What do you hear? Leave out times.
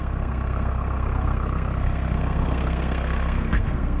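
Skid steer loader's engine running steadily, heard from inside its cab.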